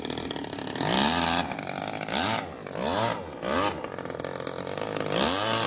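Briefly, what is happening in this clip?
23cc Japanese two-stroke grass-trimmer engine in a homemade RC boat, revved in repeated rising-and-falling bursts.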